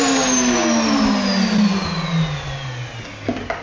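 Table-mounted router's motor winding down after being switched off, its whine falling steadily in pitch and fading. Two light knocks near the end.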